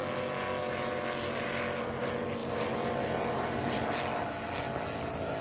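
Engines of two racing powerboats running flat out side by side, a steady, even drone with no change in pitch.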